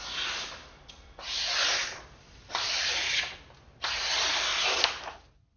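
A sharp knife blade slicing through a sheet of paper in four strokes, the last one longer, a test of the edge's sharpness.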